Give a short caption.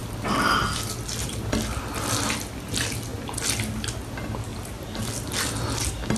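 Close-up wet eating sounds of a person eating goat trotters (mutton paya) in gravy with rice: chewing and lip-smacking, heard as many short, irregular wet clicks and smacks.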